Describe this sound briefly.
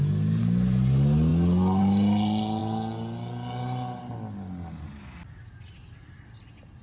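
Toyota Aqua hybrid's 1.5-litre four-cylinder engine revving hard as the car pulls away.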